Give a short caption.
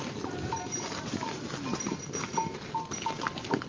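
Water buffaloes walking on a stony, leaf-covered forest trail: faint irregular hoof steps and rustling, with short high notes repeating irregularly throughout.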